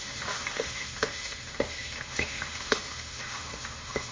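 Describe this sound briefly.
Hot annatto oil and fried garlic sizzling as they are scraped and poured out of a frying pan.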